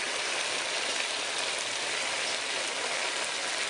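Sauce-glazed chicken wings sizzling in a hot pan: a steady hiss with fine scattered crackles.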